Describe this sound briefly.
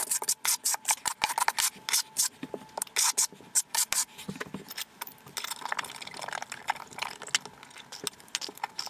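Hand tiling work on a glass tile backsplash.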